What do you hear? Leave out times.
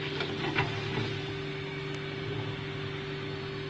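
Steady low electrical hum of a running refrigerator.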